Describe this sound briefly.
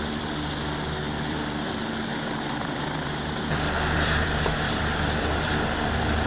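Helicopter hovering for a winch rescue, its rotor and engine running steadily.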